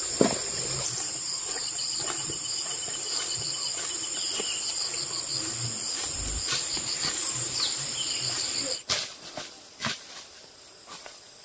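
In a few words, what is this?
insects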